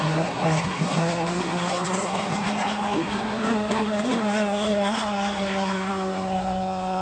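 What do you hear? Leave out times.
Radio-controlled speedboat running at speed on open water, its motor giving a steady drone with small shifts in pitch.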